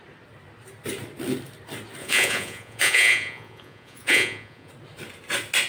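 A serrated kitchen knife cutting a lemon on a stainless steel plate, the blade repeatedly clinking and scraping against the steel. There are about eight sharp clinks, the loudest near the end.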